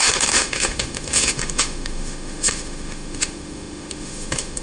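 Foil booster pack wrapper crinkling and tearing as it is pulled open, followed by a few faint, scattered clicks and rustles of the cards being handled.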